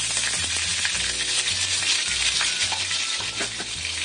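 Diced raw potatoes sizzling and crackling steadily in hot oil in a wok, freshly added for deep-frying.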